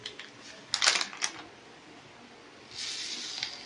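A metal spoon tapping and scraping on a wire mesh sieve while sifting chocolate powder, a handful of light clicks in the first second and a half, the loudest about a second in. From about three seconds in, a soft steady hiss of powder and mesh.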